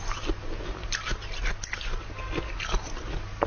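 Frozen milk ice being bitten and chewed: a run of irregular crisp crunches and crackles as the ice breaks up in the mouth.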